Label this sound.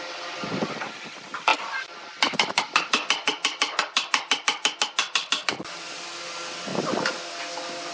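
hammer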